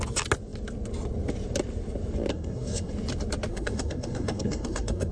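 Paper food wrapper and containers being handled, with many small crackles and clicks that come thicker in the second half, over a steady low rumble inside a car cabin.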